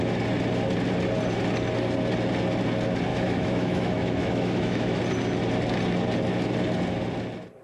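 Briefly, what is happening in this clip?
A John Deere tractor and a pull-type forage harvester run steadily under load, picking up and chopping alfalfa and blowing it into a forage wagon. The result is a loud, even mechanical drone with a steady hum.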